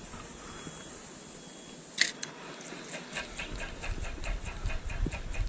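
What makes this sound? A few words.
fishing reel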